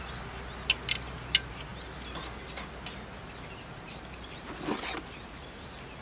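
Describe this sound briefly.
Wood fire burning in a small titanium fire stand: a steady low rush that slowly fades, with scattered sharp clicks and pops.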